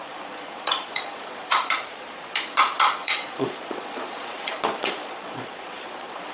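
Porcelain dishes and a metal spoon clinking against each other and the plastic high-chair tray as a bowl is set down and a plate lifted away: a quick, irregular run of a dozen or so sharp clinks, some ringing briefly.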